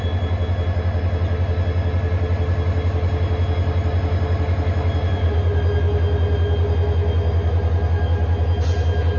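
KTM Class 25 diesel locomotive running as it moves slowly past, its engine giving a deep, fast, rhythmic throb that grows louder about five and a half seconds in, with faint steady whining tones above it. A brief hiss near the end.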